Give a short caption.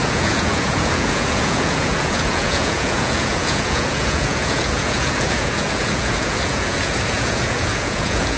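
Water fountain splashing in a steady, even hiss like falling rain.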